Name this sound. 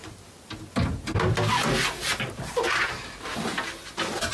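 power tool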